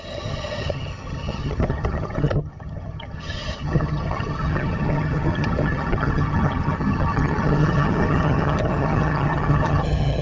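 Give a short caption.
Underwater noise picked up by a diver's camera housing: uneven rushing and gurgling of exhaled scuba bubbles, swelling and easing in waves, with a few faint clicks.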